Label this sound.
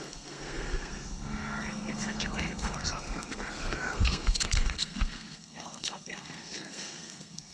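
handling noise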